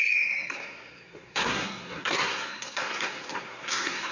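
Sharp knocks and thuds of roller hockey play: sticks hitting the puck and each other, and the puck and skates striking the plastic tile floor and boards. The first and loudest comes about one and a half seconds in, with more following every half second or so. A brief high squeal sounds near the start.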